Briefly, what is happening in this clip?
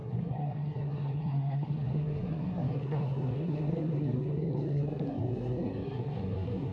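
Nautilus Clickr 148 rear freehub buzzing as the wheel freewheels after a hand spin, its pawls clicking too fast to count in a bee-like buzz. The hub runs three modified and three standard pawls set alternately.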